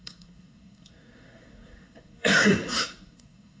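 A man with a head cold coughs once, loudly, about two and a half seconds in, after a faint breath. The cold has brought a runny nose and phlegm.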